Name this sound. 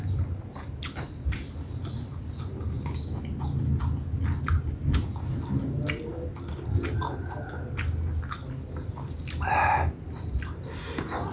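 chewing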